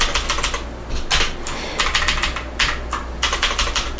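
Computer keyboard keys being pressed while text is edited, clicks coming in quick runs with short pauses between them.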